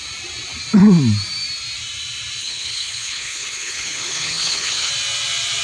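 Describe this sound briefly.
Small toy quadcopter (Syma X5C-1) in flight.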